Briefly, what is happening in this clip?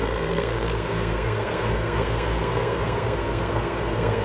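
Volocopter VoloDrone electric heavy-lift drone in flight: the steady hum of its many electric rotors, with the pitch of its tones drifting slightly up and down as it manoeuvres.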